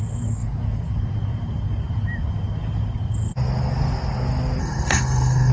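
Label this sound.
golf club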